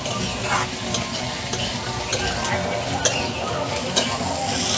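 Sliced onions frying in hot mustard oil in a kadhai, sizzling steadily while they are stirred to brown them, with sharp clicks of the metal spatula against the pan about once a second.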